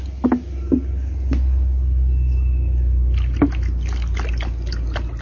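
Water poured from a plastic bottle into a small plastic dish: splashing and crinkling of the bottle through the second half. Under it runs a steady low engine hum, the loudest sound, with a few knocks near the start.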